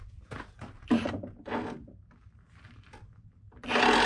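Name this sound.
power saw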